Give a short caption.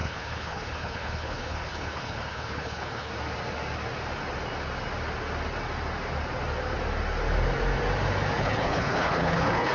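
Diesel railcar engine running steadily at low revs.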